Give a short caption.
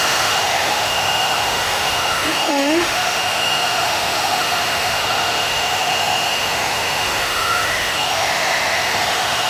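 One-step hot-air dryer brush, a knock-off of the Revlon One-Step, running on its high setting while it is brushed through thick hair: a steady rush of air with a thin, steady whine.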